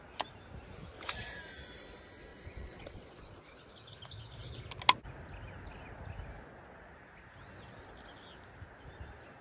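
Baitcasting reel, a Shimano Curado DC, casting: a short whir about a second in as the spool spins and winds down. A sharp click near the middle is the loudest sound, with low handling rumble from the rod and reel and a faint steady high hiss underneath.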